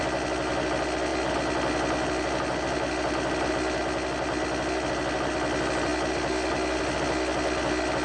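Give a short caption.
An engine running steadily at idle: an even, unchanging mechanical hum.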